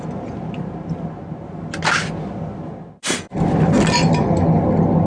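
Silver wire snipped with wire cutters and small wire pieces clinking down on the bench: a few sharp metallic clicks, the loudest about one and a half seconds in. After a brief gap about three seconds in, a steady low hum comes up.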